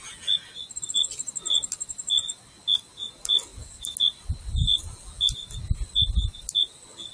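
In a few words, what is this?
cricket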